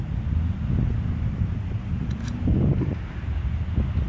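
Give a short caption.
Low rumble of a patrol boat's outboard engines heard across the water, mixed with wind on the microphone.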